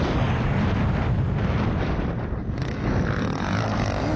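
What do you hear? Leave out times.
2020 TM 300 EN single-cylinder two-stroke dirt bike engine being ridden hard, its pitch rising and falling over and over with the throttle. Wind noise buffets the helmet-mounted microphone.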